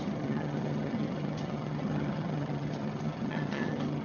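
Black acoustic guitar being tuned: a low string rings steadily while a second string is plucked about once a second against it, with a couple of sharp string or pick clicks near the end.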